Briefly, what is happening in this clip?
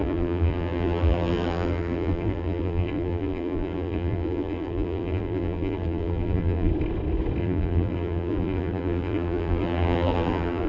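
Steady wind and rolling noise of a moving bicycle ride.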